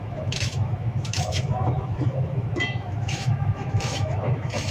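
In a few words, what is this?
knife slicing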